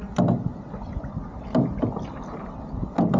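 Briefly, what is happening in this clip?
Boat under way, its motor a steady low rumble.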